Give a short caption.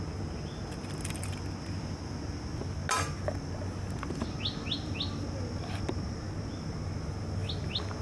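Birds chirping in short runs of quick high calls over a steady high hiss, with scattered clicks and knocks of hands working fish on a steel plate.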